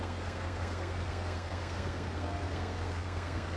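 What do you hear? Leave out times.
A fast-flowing river rushing steadily.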